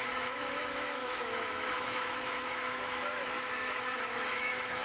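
A small electric motor whirring steadily at a constant pitch, with a continuous hissing noise over it.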